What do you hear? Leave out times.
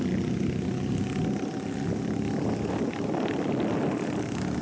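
Several rental go-kart engines running on the circuit as karts pass, the pitch rising and falling as they speed up and slow down through the corners.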